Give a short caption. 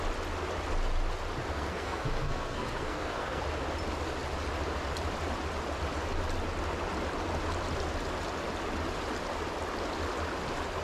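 Shallow, rocky river running fast over stones: a steady rush of flowing water.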